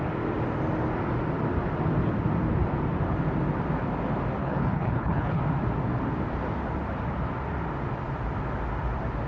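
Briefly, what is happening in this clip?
Boeing 737-800's CFM56-7B turbofan engines heard from a distance as the airliner lands.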